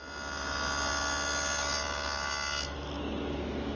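Table saw with a stacked dado set cutting a test dado through a board for about three seconds. The sound then drops to a lower steady hum as the cut ends and the cutters spin on free.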